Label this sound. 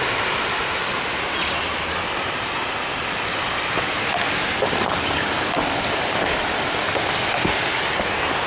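footsteps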